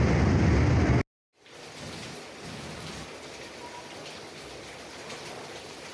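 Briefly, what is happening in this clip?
Typhoon wind and driving rain, a loud, heavy rushing with wind buffeting the microphone.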